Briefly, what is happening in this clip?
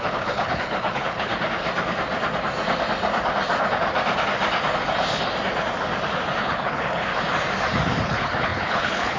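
Narrow-gauge steam freight train climbing a 4 percent grade: the mid-train helper steam locomotive working hard, with the steady rolling rumble and clatter of the freight cars and some steam hiss.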